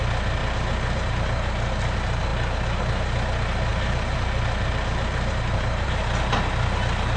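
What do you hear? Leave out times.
A compact tractor's engine running steadily, powering a PTO skidding winch.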